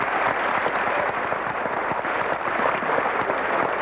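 A large crowd applauding: a dense, steady patter of many hands clapping.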